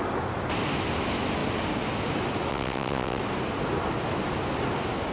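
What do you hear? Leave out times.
Ocean surf washing steadily, with wind rumbling on the microphone.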